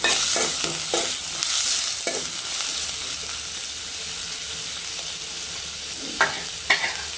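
Sliced onions with garlic and ginger paste sizzling in soybean oil in a metal pot, a spoon stirring and scraping through them as they fry to brown. There are a few sharp clicks near the end.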